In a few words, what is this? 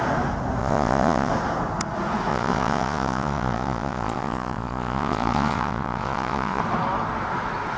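road traffic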